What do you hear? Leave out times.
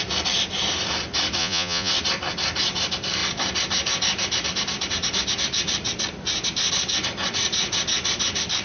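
Felt-tip permanent marker scrubbed rapidly back and forth over bare wood, blacking in the inside of a wooden radio cabinet.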